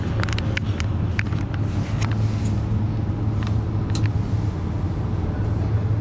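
Steady low hum of supermarket refrigerated display cases, with crinkling and clicking of a plastic pack of smoked fish being handled, mostly in the first two seconds and again around four seconds in.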